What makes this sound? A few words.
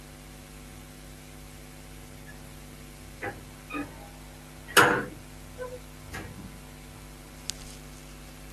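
electrical hum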